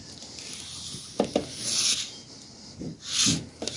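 Hardcover books being handled on a library shelf: a few light knocks as books tip against each other and the shelf, and two brief stretches of sliding, rustling noise as a book is drawn out.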